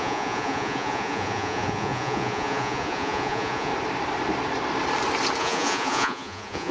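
Steady, engine-like running noise with a low hum for the dump truck, cutting off about six seconds in. A few knocks and clatters follow near the end.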